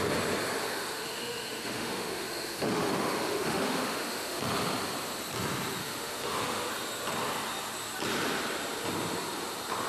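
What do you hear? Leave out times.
Small electric quadcopter's four propellers whirring in flight, the sound surging up and easing off repeatedly as the throttle changes.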